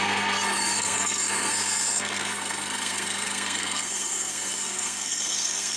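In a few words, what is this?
metal lathe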